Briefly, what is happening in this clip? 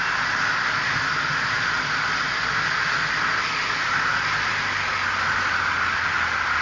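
Motorcycle riding along: a BMW F700GS's parallel-twin engine running under way, under a steady rush of wind and road noise as picked up by a helmet-mounted camera.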